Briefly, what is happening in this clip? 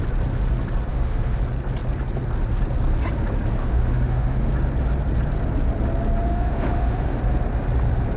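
Car running at low speed, heard from inside the cabin: a steady low engine and road rumble, with a few light clicks and knocks.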